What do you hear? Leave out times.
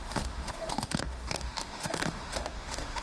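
A golden retriever puppy gnawing a dried meat chew stick held in a hand, with irregular crunching and cracking bites throughout.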